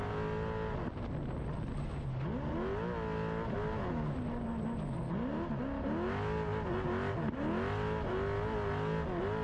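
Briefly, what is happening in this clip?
Off-road race truck's engine running hard at racing speed, its pitch repeatedly climbing and dropping back as it accelerates and shifts gears.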